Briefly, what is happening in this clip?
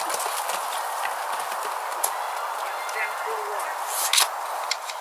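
Hoofbeats of a horse cantering on a dirt trail, heard as scattered short thuds.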